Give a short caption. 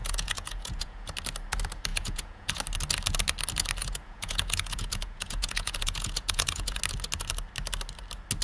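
Continuous typing on a low-profile chiclet-key computer keyboard: a dense run of light key clicks.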